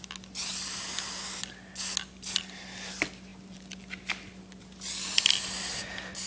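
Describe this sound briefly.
Aerosol can of black spray paint spraying.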